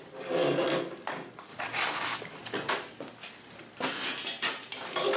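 Garage door opener's toothed rubber drive belt being pulled off its roll and dragged along the rail and concrete floor: irregular rubbing and knocking, with a sharp click about two and a half seconds in.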